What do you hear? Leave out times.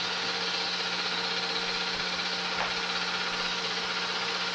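Super 8 film projector running: a steady mechanical whir with a constant hum that does not change.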